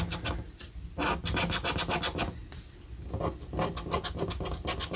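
Coin scratching the latex coating off a Cash Bolt scratch card, in runs of quick rasping strokes with a short pause about two and a half seconds in.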